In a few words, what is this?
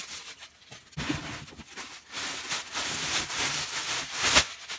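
plastic packaging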